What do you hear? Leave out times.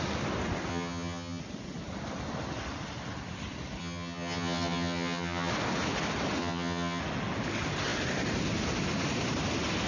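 Atlantic Ocean surf breaking and washing up a sandy beach, the sound swelling and fading as each wave comes in.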